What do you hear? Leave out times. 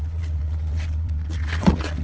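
A 2004 Nissan Maxima's front door being opened.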